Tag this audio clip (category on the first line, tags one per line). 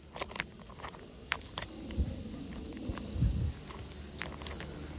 Soundscapes > Other
forest
summer